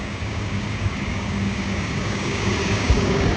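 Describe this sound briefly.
Train approaching, its low hum and rushing running noise growing steadily louder.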